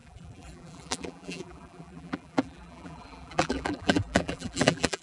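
Handling noise as a light is worked up behind a car dashboard: scattered clicks, taps and light scraping, with a quick run of sharp clicks about three and a half to five seconds in.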